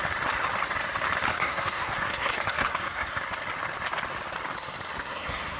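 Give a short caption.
On-board riding sound of a Kawasaki Ninja RR's two-stroke single-cylinder engine running at cruising speed, mixed with steady wind and road noise on a wet road.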